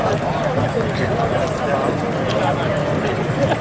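Indistinct chatter of many people talking at once, with no single clear voice and no pauses.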